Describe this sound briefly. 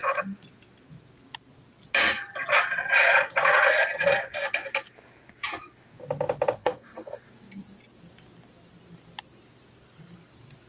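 Scattered clicks, taps and short rattles of small plastic and metal parts being handled: a toy train's electric motor, plastic chassis pieces and a screwdriver knocking and scraping against each other and the tabletop, with quiet gaps between.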